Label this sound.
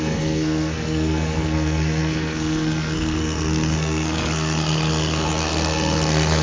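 lawn equipment engine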